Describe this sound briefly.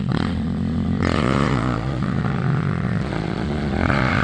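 Motorcycle engine revving up and easing off over and over, its pitch rising and falling, with a few short knocks.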